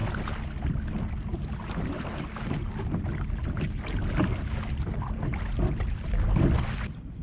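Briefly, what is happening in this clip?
Double-bladed kayak paddle stroking through choppy sea water, its blades splashing at an uneven pace, under heavy wind buffeting on the microphone.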